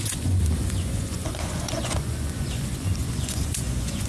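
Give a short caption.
Dry twigs and sticks rustling and cracking as they are handled and laid as kindling, with scattered sharp snaps, two of them louder than the rest.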